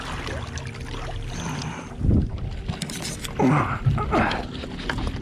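Wind on the microphone and water moving against a small boat's hull, with a dull thump about two and a half seconds in. Near the end a man grunts and clears his throat.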